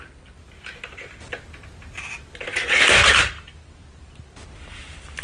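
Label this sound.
toy dinosaur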